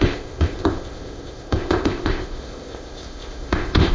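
Writing by hand: a series of short taps and light scratches in three clusters, near the start, around two seconds in, and loudest just before the end.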